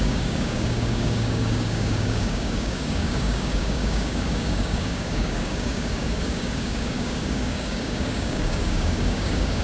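Semi truck's diesel engine running and low cab rumble as the truck rolls slowly. A steady low engine tone fades out about two seconds in and comes back near the end.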